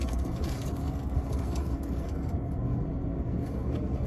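Steady low rumble of a car cabin, with faint crinkling of foil burger wrappers and chewing in the first couple of seconds.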